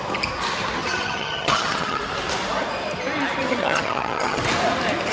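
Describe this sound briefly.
Badminton rally in a large echoing hall: a string of sharp racket-on-shuttlecock hits, with voices from players around the hall underneath.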